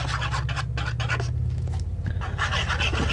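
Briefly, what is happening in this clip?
Hands rubbing and pressing a freshly glued piece of patterned paper flat onto a kraft cardstock journal page.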